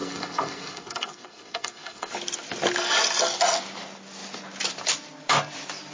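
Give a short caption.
Small steel machine parts being handled during reassembly: scattered clinks, taps and short scrapes of metal on metal.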